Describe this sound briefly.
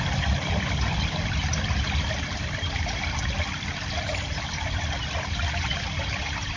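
Water trickling steadily down a stacked-stone garden waterfall into a pond.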